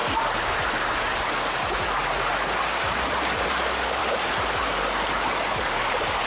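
Steady rushing of water from the Nặm Tạu waterfall and its stream.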